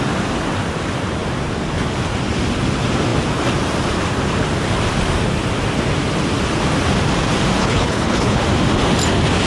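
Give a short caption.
Sea surf breaking and washing over rocks in a steady rush.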